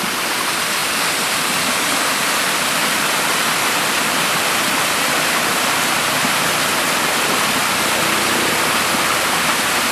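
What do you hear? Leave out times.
Small waterfall cascading down a rocky gully into a pool: a steady rush of falling water.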